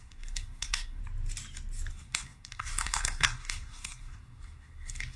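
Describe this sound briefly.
Foil-lined chocolate bar wrappers crinkling and tearing as they are peeled open, in many short crackles over a low steady hum.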